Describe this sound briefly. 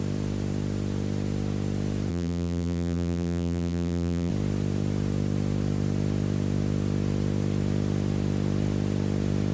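Steady low electrical hum, a stack of low tones with faint hiss above, growing slowly a little louder. No crash or rumble from the collapsing wall is heard.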